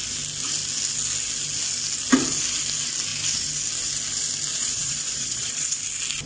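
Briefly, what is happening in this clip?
Shredded chicken, capsicum and grated carrot sizzling in oil in a small frying pan while a metal spoon stirs them.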